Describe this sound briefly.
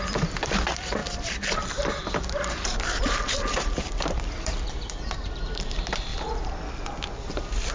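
Butcher's knife cutting and scraping through a raw lamb carcass, with many short clicks and knocks of the blade and meat against a wooden cutting board.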